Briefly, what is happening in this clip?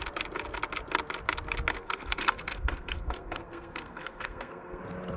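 Quick, irregular hard-plastic clicking as a Garmin Striker 7SV fish finder and its tilt-bracket knob are turned and handled.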